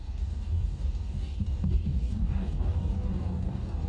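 Low, steady rumble of road and wind noise inside the cabin of a Tesla Model S Plaid travelling at about 100 mph.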